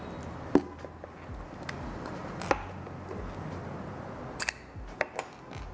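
Short plastic clicks and taps from handling a Canon EOS M50 mirrorless camera: the body cap and lens cap coming off and the EF-M 15-45 mm kit lens being fitted and twisted onto the mount, with a quick cluster of clicks near the end. A steady low hum runs underneath.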